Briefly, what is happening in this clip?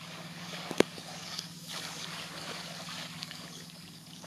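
Muddy shallow water splashing and sloshing as a woven basket is worked through it by hand, over a steady low hum.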